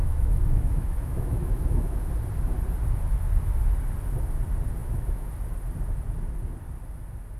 summer evening. thunderstorm rumbling far in the distance. no lightning. just distant murmur. moderate cricket activity. (roland r-07)